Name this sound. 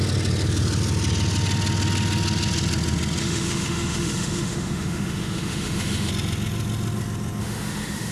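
diesel locomotive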